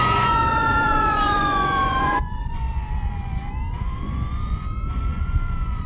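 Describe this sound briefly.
Emergency-vehicle sirens: two overlapping wails slowly rising and falling in pitch over a low rumble.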